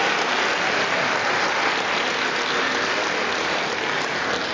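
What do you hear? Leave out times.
Audience applauding.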